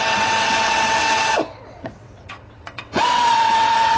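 Power ratchet spinning out the 11 mm bolts that hold the clutch cover. It gives a steady high whine for about a second and a half that winds down as it stops, then a pause with a few clicks, then a second run starting about three seconds in.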